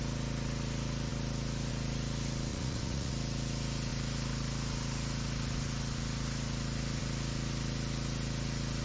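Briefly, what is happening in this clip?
Gas-engine pressure washer running steadily, with the hiss of its spray wand rinsing down a box truck.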